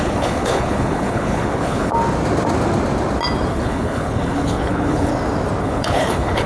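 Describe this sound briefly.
A metal spoon scooping dessert out of a cast iron skillet and into a ceramic bowl.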